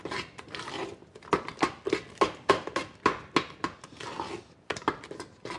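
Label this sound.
spoon and bowl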